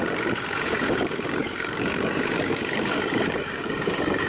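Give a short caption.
1941 Caterpillar D2 crawler tractor's four-cylinder D3400 diesel running steadily under load as the crawler pulls a two-bottom moldboard plow.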